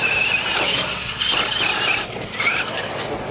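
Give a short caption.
RC monster truck's electric motor whining, rising and falling in pitch in repeated bursts as the throttle is worked, with scattered knocks from landings and impacts.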